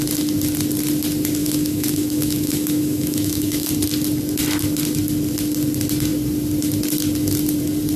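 Pancake batter cooking in a hot multi-cup nonstick pan: faint, irregular crackling and ticking as the batter bubbles and sets, over a steady hum.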